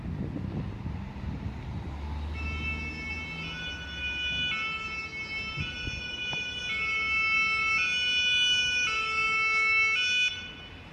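French fire brigade rescue ambulance's two-tone siren, switching between a high and a low note about once a second and growing louder as it approaches, over the rumble of street traffic. It cuts off suddenly near the end.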